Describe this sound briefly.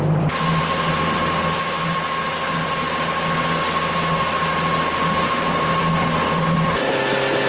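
Boat outboard motor running at a steady speed with a whine, over a rush of water and wind.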